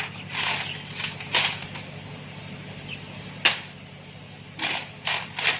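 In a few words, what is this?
metal parts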